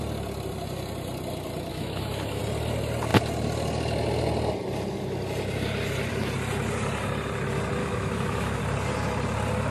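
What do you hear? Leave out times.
Sonalika tractor's diesel engine pulling a loaded trolley at low speed, growing louder as it approaches.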